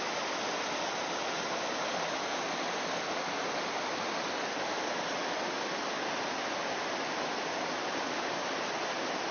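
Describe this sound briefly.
Rushing water of a rocky mountain stream, white water running over boulders.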